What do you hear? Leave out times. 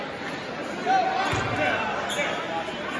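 Gym crowd voices and chatter.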